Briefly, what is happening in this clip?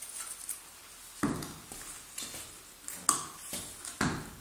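Stiff grooming brush scraping in short, quick strokes through a black pony's coat.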